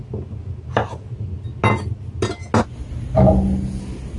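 Kitchen knife chopping potatoes on a wooden cutting board: a few sharp separate knocks, roughly a second apart. A softer, longer sound follows near the end.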